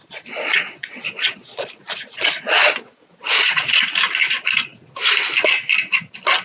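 Small metal clicks and scrapes as a screw is fumbled and worked into the mounting holes of a galvo laser head on its vertical column, coming in irregular clusters with two dense flurries in the second half.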